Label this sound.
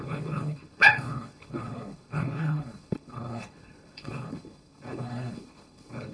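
dog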